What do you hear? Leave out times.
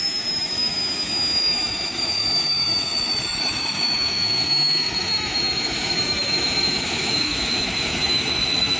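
Small aircraft generator gas turbine (about 40,000 rpm) running with a loud rushing roar and a high whine.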